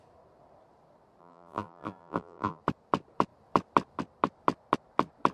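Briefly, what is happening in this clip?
Electric drill with a paddle mixer stirring putty in a bucket.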